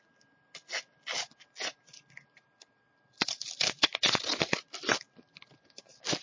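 Foil Panini FIFA 365 sticker packet crinkling and being torn open by hand. There are scattered crackles at first, then a dense run of tearing and crinkling from about three seconds in.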